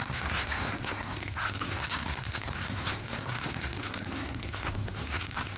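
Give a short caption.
Crinkling and crackling from something being handled, many small irregular crackles coming thick and fast, over a steady low hum.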